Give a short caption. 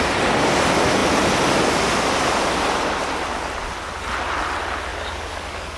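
Ocean waves washing onto a beach.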